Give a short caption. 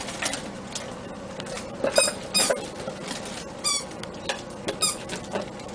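Maltese puppies giving short, high, squeaky yips and whines.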